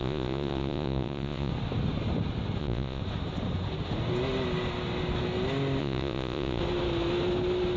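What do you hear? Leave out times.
Can-Am Maverick X3 side-by-side's turbocharged three-cylinder engine running under way, its pitch rising, holding and falling several times as the driver gets on and off the throttle, over steady road and wind noise.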